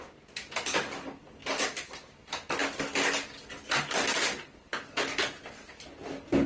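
Irregular rustling and clicking of plastic packaging and small vinyl toy pieces being handled, as someone searches through them for a missing accessory.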